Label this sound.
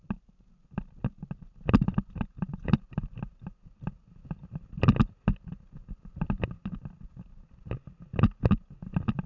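action camera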